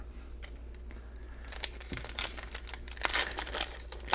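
Foil wrapper of a 2007 Topps football card pack crinkling and tearing as it is ripped open by hand, the crackling starting about two seconds in and running on in quick bursts.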